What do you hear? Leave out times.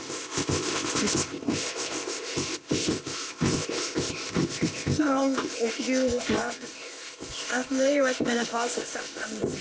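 Scrubbing a large sheet pan in a kitchen sink: a continuous rasping rub of the scourer on the pan, stroke after stroke.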